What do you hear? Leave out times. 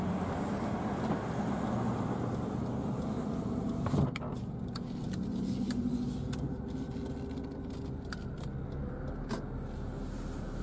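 Car driving, heard from inside the cabin.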